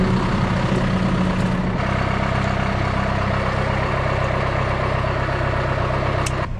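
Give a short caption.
Clicks and knocks from the tractor cab door and latch.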